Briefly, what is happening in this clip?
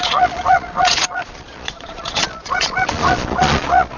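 A flock of Canada geese honking in flight overhead: many short, repeated honks overlapping one another.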